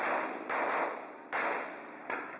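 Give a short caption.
Pistol shots fired in a quick string during an IPSC stage.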